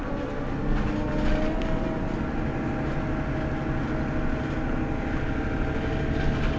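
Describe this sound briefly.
Mercedes-Benz Citaro city bus engine idling steadily at a stop: a low hum with a steady whine over it, and a few brief clacks.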